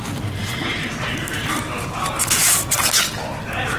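Crinkling and rustling of plastic and paper packaging as a small notebook is handled, with a louder burst of crackle a little past halfway.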